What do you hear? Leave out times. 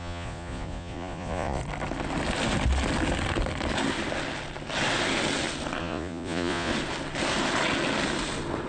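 Wet sponges full of soapy cleaning solution squeezed by hand over and over.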